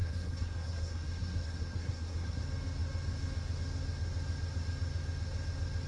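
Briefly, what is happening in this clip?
Amtrak Siemens Charger (ALC-42) diesel-electric locomotives idling while the train stands at the station: a steady, evenly pulsing low diesel rumble with a faint high whine above it.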